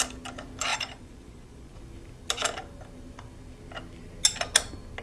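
Wrench clinking against the cam sprocket bolt and the metal cam lock tool as the intake camshaft is turned by hand: about six sharp metal clinks, a few ringing briefly, the loudest near the start and about four and a half seconds in.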